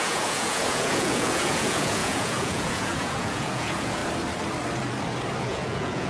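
Tomahawk cruise missile's solid-fuel rocket booster firing as the missile launches from a warship and climbs away: a loud, steady rushing noise.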